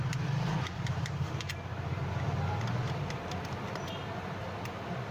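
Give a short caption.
A steady low hum, with scattered small sharp clicks as a small screwdriver turns the tiny screws out of a keypad mobile phone's plastic back housing.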